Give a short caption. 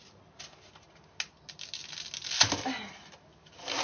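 Dry spaghetti being handled and snapped.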